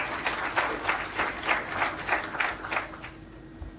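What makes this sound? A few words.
applause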